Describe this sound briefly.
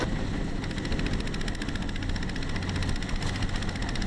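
Single-cylinder diesel engine of a Kubota walking tractor running with a knocking diesel chug while hauling a trailer of rice sacks.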